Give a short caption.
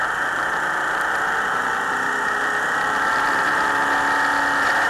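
Dirt modified race car's V8 engine, heard from an onboard camera at racing speed, loud and continuous. The engine pitch rises and falls slightly through the laps.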